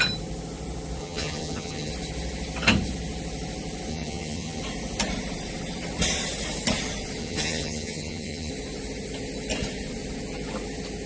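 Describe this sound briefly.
Steam locomotive 99 7241-5 hissing steadily while it is coupled to its coaches, with sharp metal knocks and clanks from the coupling gear and hoses.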